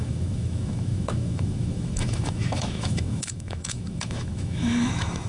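Small plastic toy figurines handled and set against a plastic playset: scattered sharp clicks and taps, a cluster of them in the middle, over a low steady hum.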